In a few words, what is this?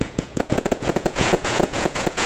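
fireworks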